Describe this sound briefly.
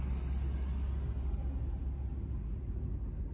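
A vehicle travelling on a road: a steady loud low rumble with road and wind noise.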